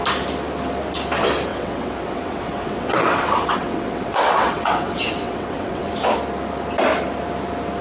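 Kitchen containers and utensils being handled: a series of short knocks and clatters, the sharpest about four and six and a half seconds in, over a faint steady hum.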